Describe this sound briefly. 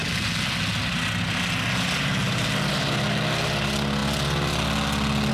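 Piston aircraft engine and propeller running loudly and steadily, with the engine note drifting slightly in pitch.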